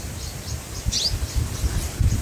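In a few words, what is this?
bird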